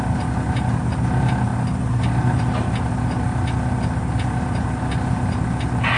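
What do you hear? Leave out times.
Peterbilt dump truck's diesel engine idling, heard from inside the cab.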